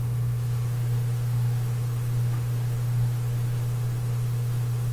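Steady low electrical hum with a light hiss, unchanging.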